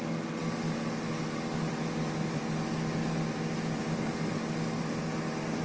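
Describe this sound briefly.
Towing motorboat's engine running steadily at speed, its hum holding one pitch, over a rush of wind and churning wake water.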